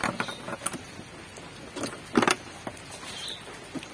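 An audio patch cable being handled and laid across a mixing desk: a string of irregular clicks and knocks as its metal jack plugs and the cable strike the mixer, loudest about two and a half seconds in.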